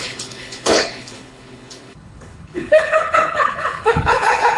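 A person laughing in a quick run of high-pitched pulses, starting about three seconds in. A single sharp knock comes about a second in.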